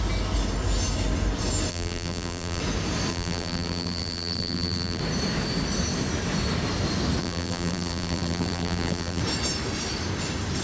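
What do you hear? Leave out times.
Diesel freight locomotive's multi-chime air horn sounding the grade-crossing signal, long, long, short, long, over the low rumble of the engines working upgrade.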